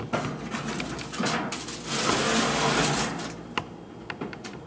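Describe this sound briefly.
A foil-lined baking tray being slid into an oven on its metal rack.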